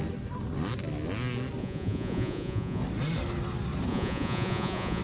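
Enduro dirt-bike engines revving and blipping the throttle as a rider works the bike over a log obstacle, with a quick rising rev about a second in.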